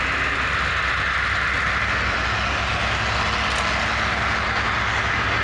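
Lockheed Super Constellation's Wright R-3350 radial piston engines running just after start-up, heard from across the airfield as a steady low rumble under a broad hiss.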